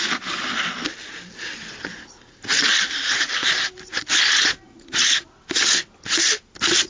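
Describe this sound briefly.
Hands gripping and twisting a fisheye lens attachment onto a camcorder's lens, right against its built-in microphone: rubbing and scraping handling noise.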